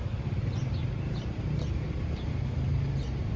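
Low steady rumble of nearby street traffic, with small birds in the trees giving many short, high, falling chirps over it.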